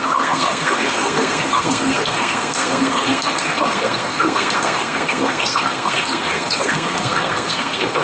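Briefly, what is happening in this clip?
A basket of frozen chips going into a commercial deep-fat fryer.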